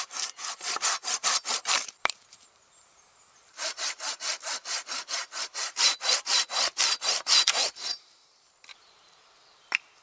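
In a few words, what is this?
hand saw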